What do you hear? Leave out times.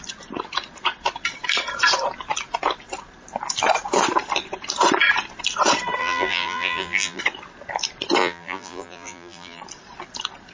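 Close-up mouth sounds of a person eating braised carp: wet chewing and lip smacks in irregular short clicks, some sharper and louder than others.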